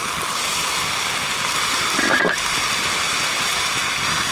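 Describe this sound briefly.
Steady sizzling hiss under sharp knocks as a cleaver-style chef's knife slices seared beef against a wooden board.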